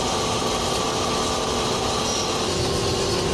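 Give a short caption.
Mazak Quick Turn Nexus 200-II MSY CNC turning centre machining a part.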